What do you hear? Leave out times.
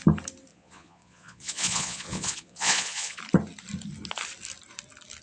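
Plastic packaging being handled and crinkled.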